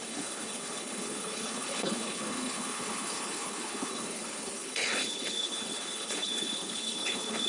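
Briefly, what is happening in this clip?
Scattered clicks and knocks of hands and tools handling a TV's plastic back panel and circuit boards, over a steady hiss.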